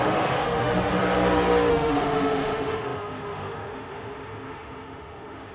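Drag racing car's engine running hard, loud at first, then fading away over the second half as the car moves off down the strip.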